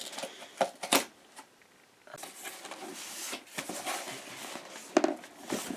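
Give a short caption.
Scissors slicing through packing tape on a cardboard box.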